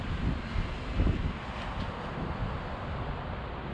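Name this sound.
wind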